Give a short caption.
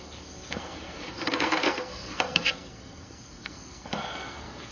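Birds chirping in quick, repeated phrases.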